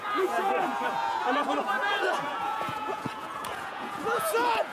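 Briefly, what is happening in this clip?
Rugby players' voices shouting over one another during a close-range ruck by the try line, with calls of "go" around it.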